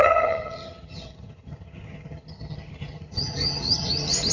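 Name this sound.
dog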